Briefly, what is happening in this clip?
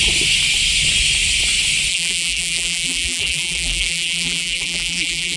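Steady high-pitched insect chorus: an even, unbroken hiss that slowly fades a little, with a faint low rumble underneath.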